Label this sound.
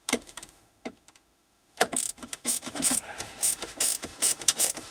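screwdriver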